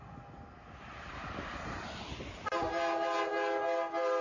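Highway traffic noise from a passing vehicle. Then, about two and a half seconds in, a semi truck's air horn sounds loudly, a chord of several notes held steady.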